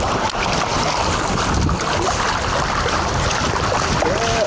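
Wind buffeting the microphone over the rush and splash of water along a sailing catamaran's hulls, a steady noise throughout.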